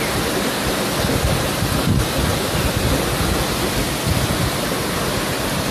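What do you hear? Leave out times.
Steady rain falling, an even hiss that runs on unchanged.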